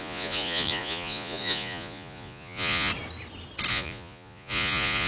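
Birds chirping in the background, then three short bursts of hissing noise, the last and longest lasting under a second.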